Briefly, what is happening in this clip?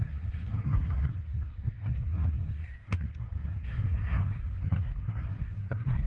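River water rushing and splashing against the nose of a paddleboard running through rapids, over a steady low rumble of wind on the microphone.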